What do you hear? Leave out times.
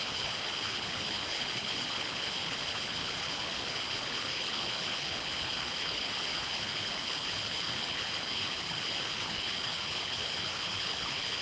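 Kawasaki ZR-7S air-cooled inline-four engine running as the motorcycle rides at speed, under a loud steady rush of wind on the bike-mounted microphone, with a constant high whine.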